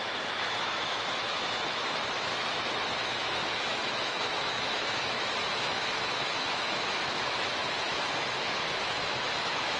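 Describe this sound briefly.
Steady wind rush over an action camera's microphone on a moving motorcycle, a Yamaha MT-09 Tracer cruising at road speed, with the engine only a faint steady hum beneath the wind.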